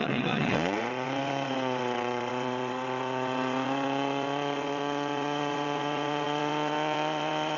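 Fire-sport portable motor pump's engine revs up to full throttle about a second in and holds at high, steady revs. It is pumping water out through the hoses once the suction hose has been coupled.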